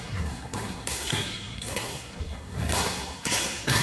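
Badminton play on a wooden indoor court: sharp knocks of rackets striking the shuttlecock, low thuds of footsteps, and a few short shoe squeaks on the floor. The loudest knock comes near the end.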